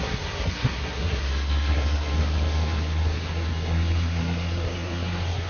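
A motor vehicle's engine passing close by: a low rumble that swells about a second in, holds, and fades near the end, over a steady hiss.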